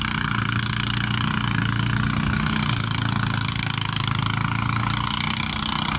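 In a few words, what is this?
diesel locomotive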